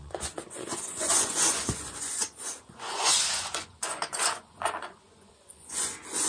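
Rustling and handling of cross-stitch fabric in its frame as it is repositioned: irregular rustles and scrapes, with a soft bump at the start.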